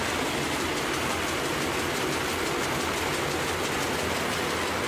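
Peanut processing machinery running steadily, a loud continuous mechanical din with a low hum and a fine, fast rattle.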